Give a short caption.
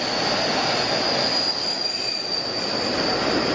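Freight train box wagons and a towed, unpowered ScotRail Class 380 electric unit rolling past close by, a steady rumble of wheels on rail with a constant high-pitched wheel squeal.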